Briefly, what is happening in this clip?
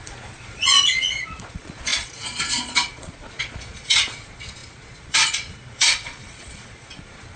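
Birds chirping outdoors, with a few sharp metallic clanks.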